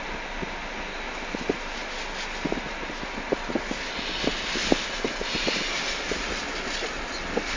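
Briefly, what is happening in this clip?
Road noise of a moving Chevrolet Cobalt taxi.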